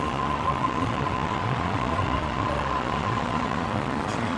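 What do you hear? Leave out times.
Sydney Trains Waratah double-deck electric train pulling into the platform and stopping, its motors giving a steady whine and a slowly falling tone as it slows.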